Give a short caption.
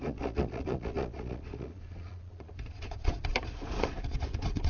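Fingertips tapping and drumming on the plastic housing of a Canon PIXMA printer, with a heavy thudding close to the microphone.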